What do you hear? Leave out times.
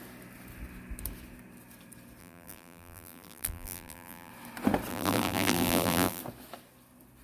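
Rustling and crinkling in a few short bursts.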